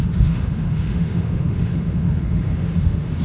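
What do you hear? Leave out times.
Steady low road rumble of a moving car heard from inside the cabin.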